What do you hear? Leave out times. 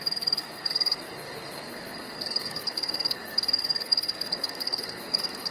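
Crickets chirping: runs of short, shrill chirps over a fainter, very high, fast trill.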